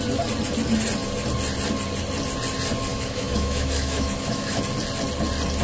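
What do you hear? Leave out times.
Homemade 3D printer printing.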